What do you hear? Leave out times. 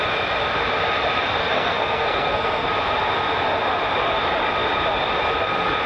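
Military jet engines running steadily at idle on the airfield: an even rush of noise under a constant high-pitched turbine whine made of several held tones.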